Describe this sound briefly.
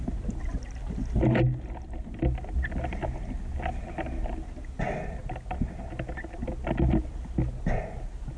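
Muffled underwater noise picked up by a camera housing on a speargun as the diver swims: a low rumble of water with irregular surges and sharp knocks against the housing.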